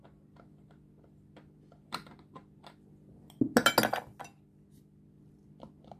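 Skincare bottles knocking and clinking against each other and a hard surface as one is put down and another picked up, with a quick burst of clinks about three and a half seconds in and scattered light taps around it.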